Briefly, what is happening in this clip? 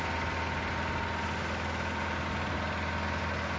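Mahindra 475 DI tractor's four-cylinder diesel engine running steadily.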